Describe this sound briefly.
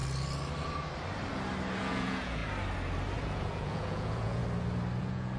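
Truck's diesel engine running under way with tyre and road noise, heard from inside the cab.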